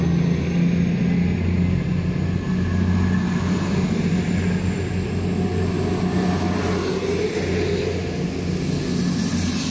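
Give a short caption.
Class 222 Meridian diesel-electric multiple unit, with an underfloor Cummins QSK19 diesel engine under each car, idling steadily.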